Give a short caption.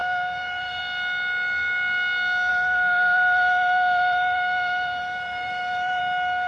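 Federal Signal 2001-SRN electromechanical outdoor warning siren sounding one loud, steady tone with its overtones.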